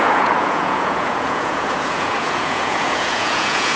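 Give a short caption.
Street traffic noise as a Scania N230UD East Lancs Olympus double-decker bus drives toward the camera.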